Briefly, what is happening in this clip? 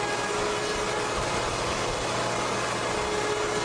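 Handheld router running steadily and cutting a 12-to-1 scarf slope into white ash boards clamped in a scarfing jig.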